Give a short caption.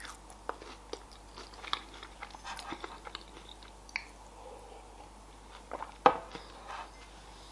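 Close-miked biting and chewing of a Raffaello coconut-almond candy, with irregular crisp crunches of its wafer shell and almond.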